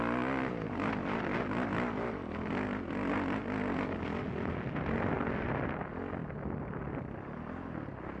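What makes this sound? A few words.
motorcycle engine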